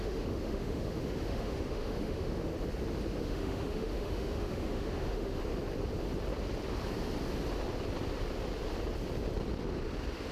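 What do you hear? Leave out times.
Freefall wind rushing over a GoPro camera's microphone: a loud, steady rumble.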